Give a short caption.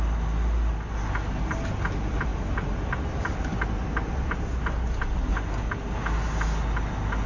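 Semi truck driving, heard from inside the cab: steady engine and road rumble.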